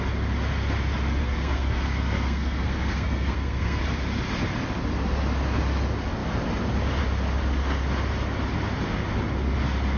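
Wind buffeting the microphone over the steady rush and splash of water along the bow of a boat under way, with a constant low rumble underneath.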